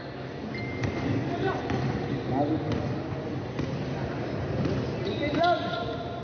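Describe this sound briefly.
Basketball dribbled and bouncing on a hard indoor court during play, echoing in a large hall, with men's voices calling out at times.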